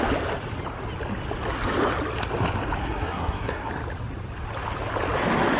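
Gentle waves washing onto a sandy beach in a steady hiss, swelling a little about two seconds in and again near the end.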